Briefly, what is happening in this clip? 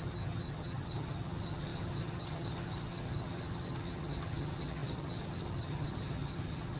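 Crickets chirping at night: a steady, high-pitched chorus of rapid, evenly pulsed chirps, with a low steady hum underneath.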